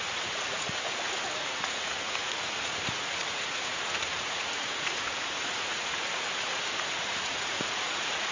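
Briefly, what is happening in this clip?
Steady tropical-forest ambience: an even hiss with a high, steady insect drone.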